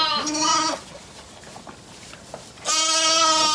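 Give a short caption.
Zwartbles lambs bleating again and again.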